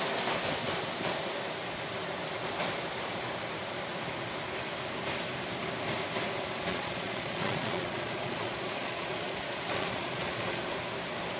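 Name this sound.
rain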